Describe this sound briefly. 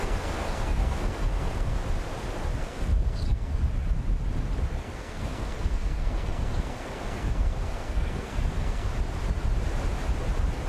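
Wind blowing on the microphone over the steady wash of choppy sea water and waves.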